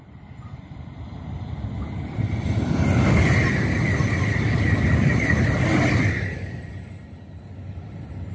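High-speed electric passenger train passing at speed: a rushing noise swells over about three seconds, stays loud for about four seconds with a steady high whine over the rush, then drops away quickly as the train clears.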